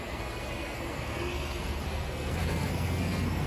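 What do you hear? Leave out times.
Heavy diesel trucks and semi-trailer tractors passing along a road, engines running low with tyre noise.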